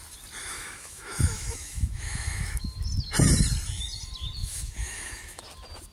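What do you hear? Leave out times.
Outdoor ambience: wind rumbling on the phone's microphone, faint scattered bird chirps, and a few bumps from the phone being handled.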